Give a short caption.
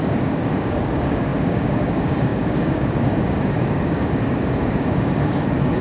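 Steady cabin noise of an Airbus A321-231 in flight: the even, low rush of its IAE V2500 turbofans and the airflow over the fuselage, heard from inside the passenger cabin.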